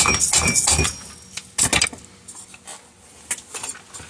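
Metal hand tools clinking and knocking against chainsaw parts during a teardown: a quick run of sharp metallic clicks with a brief ring in the first second, two more knocks about two seconds in, then faint light clicks.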